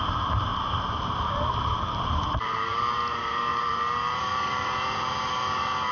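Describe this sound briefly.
Yamaha SXR 600 three-cylinder two-stroke snowmobile engine running at speed, with wind buffeting the microphone.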